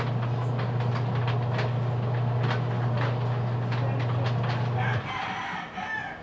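A steady low hum with scattered sharp clicks, which cuts off abruptly about five seconds in; then a rooster crows.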